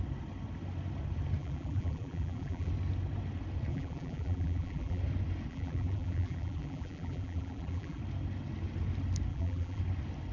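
Motorboat engine running steadily, a low even hum.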